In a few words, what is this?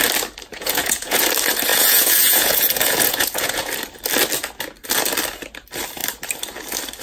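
snack bag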